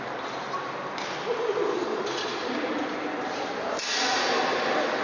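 Longsword blades clashing during sparring: a metallic strike about half a second in and a louder clash about three and a half seconds in.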